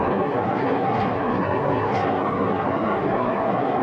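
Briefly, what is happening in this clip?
Steady, loud running noise of longwall coal-face machinery: a constant rushing din over a low steady hum, with no change in pace.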